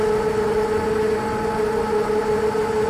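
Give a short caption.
FPV quadcopter's electric motors and propellers whining steadily in flight.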